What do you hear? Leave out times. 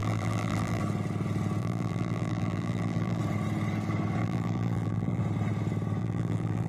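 Combine harvester's diesel engine running steadily under load as the machine cuts and threshes rice, a continuous low drone.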